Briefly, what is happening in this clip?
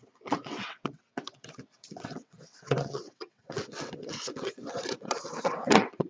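Cardboard trading-card hobby boxes being handled and slid against each other: irregular scrapes, rubs and light knocks.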